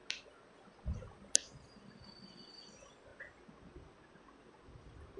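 A few sharp clicks and a light knock from a whiteboard marker and duster being handled, the loudest click about one and a half seconds in. Near the end comes faint dry rubbing of the duster wiping the whiteboard.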